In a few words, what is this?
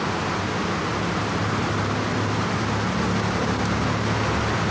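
background noise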